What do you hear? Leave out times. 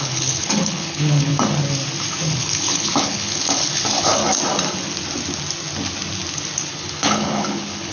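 Raw banana kofta balls sizzling steadily as they deep-fry in oil in a kadhai.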